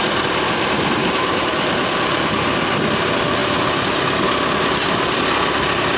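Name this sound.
tractor engine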